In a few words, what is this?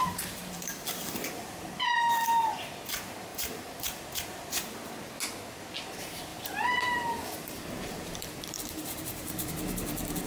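cat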